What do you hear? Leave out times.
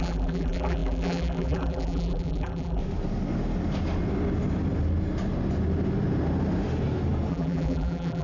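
Interior running sound of an Isuzu KC-LV380N one-step diesel city bus. The engine idles while the bus stands.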